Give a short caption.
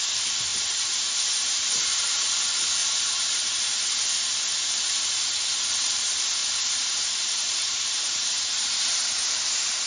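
Marinated chicken tikka skewers sizzling steadily in hot oil in a large frying pan.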